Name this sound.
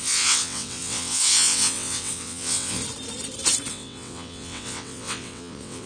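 plastic packaging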